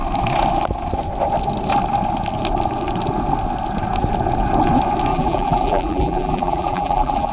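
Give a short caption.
Underwater ambience picked up by a submerged camera: a steady mid-pitched hum over a low rumble, with scattered faint clicks.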